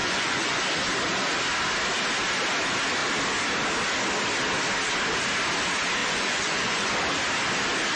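Puffed corn snack production line running: extruder, conveyor and rotating flavouring drum making a loud, steady rushing noise with no distinct tones.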